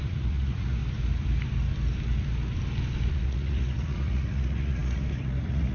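Steady low rumble of wind buffeting the microphone, mixed with a motorboat's engine running in the harbour channel.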